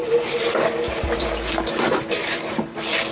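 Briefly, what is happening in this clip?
Silicone spatula scraping thick cake batter down the sides of a plastic mixing bowl, in soft irregular strokes, with a few sharp knocks of the spatula against the bowl.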